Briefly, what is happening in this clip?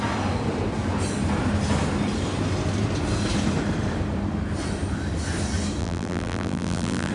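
Double-stack intermodal freight cars of a CN train rolling past on curved track: a steady rumble of wheels on rail.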